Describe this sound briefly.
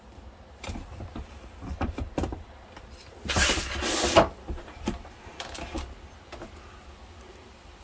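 Scattered knocks and rubbing of the camera and things being handled on a workbench.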